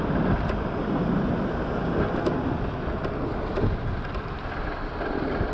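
A steady rush of wind over the microphone of a moving electric bike, with a low rumble from the road.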